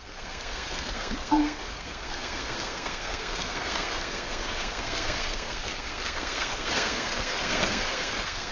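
Steady rushing and splashing of sea water washing against a breakwater. About one and a half seconds in there is one short pitched squeak that rises and then holds.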